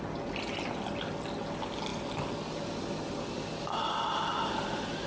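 Cream soda poured from a can over ice into a glass, fizzing as it foams up. A steady pouring hiss comes in suddenly about three and a half seconds in and fades over the next second or so.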